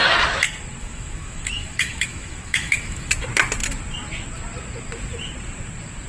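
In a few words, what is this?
lighter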